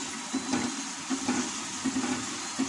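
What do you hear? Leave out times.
Squares of flour dough deep-frying in hot oil in a wok, a steady sizzle, as they turn golden. A wire mesh skimmer stirs them.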